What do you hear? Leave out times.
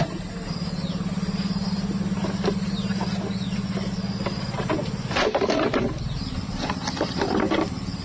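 Bamboo poles and stones knocking and clattering as they are handled and set down.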